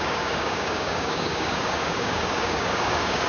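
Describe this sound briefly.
Steady rush of wind and sea water around a moving ferry, an even, unbroken noise with no distinct events.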